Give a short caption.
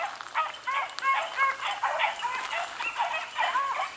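A pack of beagles baying in chorus as they run a rabbit's scent trail: many overlapping short, high-pitched barks.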